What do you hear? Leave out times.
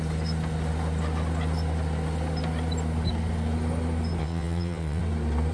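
Heavy diesel engine of earthmoving machinery running hard, its speed dipping and recovering several times as the load changes.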